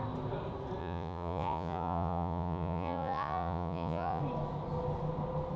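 A Brescia Metro train running along its track, heard from inside the car as a steady low hum and rumble. People's voices break in now and then over it.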